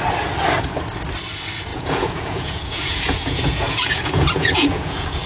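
Scattered clicks and two short bursts of hissing whir, a brief one near one and a half seconds in and a longer one about two and a half to three and a half seconds in: a Toadfish spinning reel being worked while jigging.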